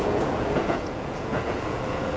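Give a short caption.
Keikyu New 1000 series train's Toyo IGBT-VVVF inverter and traction motors, heard from inside the car as the train pulls away.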